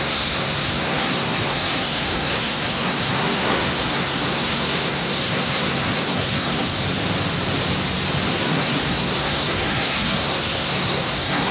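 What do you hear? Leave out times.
Self-serve car wash spray wand hissing steadily as it mists clear coat conditioner over a car, with a steady low hum underneath.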